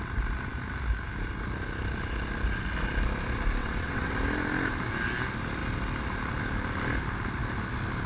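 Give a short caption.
Honda CRF four-stroke dirt bike engine running steadily as it rides along a gravel trail, heard from the rider's helmet camera with constant wind rush.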